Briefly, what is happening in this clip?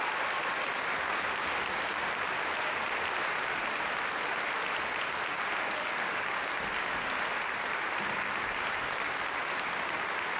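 Audience applauding steadily at the close of an operatic aria.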